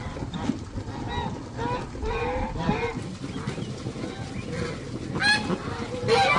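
Domestic poultry calling: a series of short honking calls, loudest near the end.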